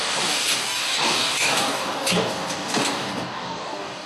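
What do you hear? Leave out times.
Polystyrene foam food-container forming machine working through its press cycle: hissing blasts of air or steam and several sharp clunks from the mould press.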